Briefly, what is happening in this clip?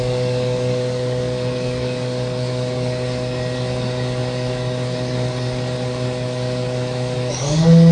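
Haas VF-4SS CNC vertical mill spindle running at a steady speed with a steady multi-tone hum.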